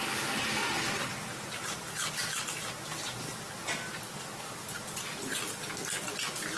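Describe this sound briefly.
A Shetland sheepdog eating up crumbs of raw cauliflower, faintly: scattered soft crunches and clicks.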